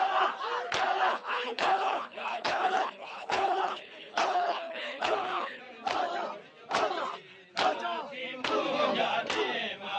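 A crowd of mourners beating their chests in unison (matam), one sharp massed slap a little faster than once a second, over many men's voices chanting and shouting together.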